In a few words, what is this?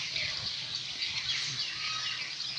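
ambience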